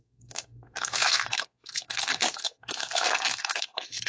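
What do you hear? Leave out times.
A foil Digimon Card Game booster pack being torn open and crinkled by hand.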